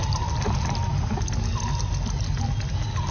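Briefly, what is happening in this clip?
Outdoor ambience.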